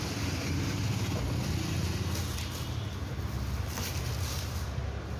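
Plastic stretch wrap rustling and crinkling as it is pulled off a car headlight, over the steady low hum of a running engine, with a sharp click about four seconds in.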